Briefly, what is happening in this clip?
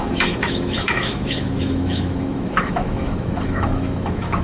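Small metal clicks and taps at irregular intervals as a bolt is fitted by hand through the pivot arm of a home-made steel machine skate.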